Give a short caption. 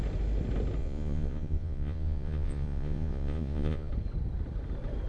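Isuzu D-Max 4WD driving along a rough dirt track: steady loud road noise of engine, tyres on gravel and wind, heavy in the low end.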